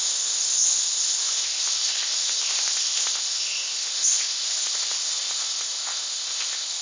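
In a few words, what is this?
insects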